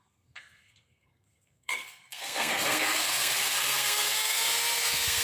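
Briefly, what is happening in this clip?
Corded electric drill working at a joint of a metal frame channel. Handling knocks and clicks come first.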